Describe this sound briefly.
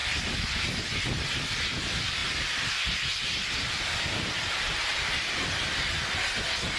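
Steam locomotive 71000 Duke of Gloucester, a three-cylinder BR Standard Class 8P, standing with steam blowing off: a loud, steady hiss.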